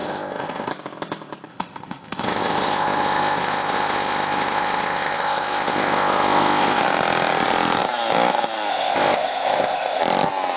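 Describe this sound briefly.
Homelite Super 66 two-stroke chainsaw starting: a few sputtering bursts.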